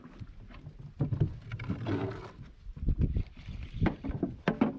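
Spinning reel being wound against a hooked fish from a small boat, with many irregular knocks and clicks of the tackle and hull as the fish is fought to the boat.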